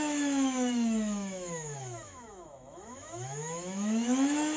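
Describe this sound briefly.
Small brushed DC screwdriver motor running under a PWM 1803B speed controller.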